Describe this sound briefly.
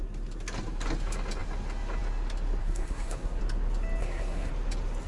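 Cargo truck's diesel engine and road noise heard from inside the cab while driving, a steady low rumble with scattered rattles and clicks.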